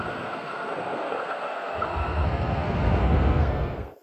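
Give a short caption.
Jet airliner's engines running loud as it passes, a rumble with a whine that slowly falls in pitch.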